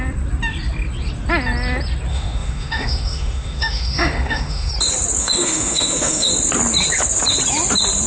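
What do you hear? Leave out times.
Several wild birds calling across a marsh, with scattered overlapping calls.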